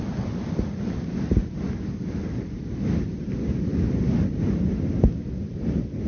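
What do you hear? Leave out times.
Hands rubbing over the bowl of an upturned stemmed wine glass held against the microphone, making a steady, muffled, low rushing sound.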